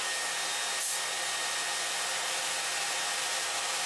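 Hair dryer running steadily, a constant blowing rush, with a brief sharper hiss about a second in.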